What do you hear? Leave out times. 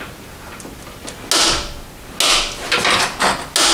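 Sharp metallic clicks and clanks of a socket wrench being worked on the crankshaft bolt of a BMW M51 diesel engine: a few faint taps.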